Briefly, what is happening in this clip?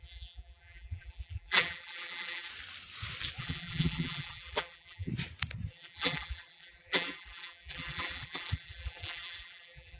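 Garden hoe chopping into dry soil and weeds.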